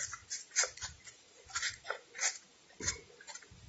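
Pencil writing on a sheet of paper: a string of faint, short scratching strokes as a word is written out.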